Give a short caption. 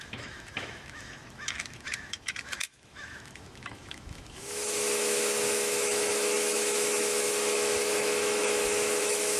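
Karcher K1700 Cube electric pressure washer running, its motor and pump humming steadily under the loud hiss of the high-pressure spray rinsing foam off a truck's tailgate.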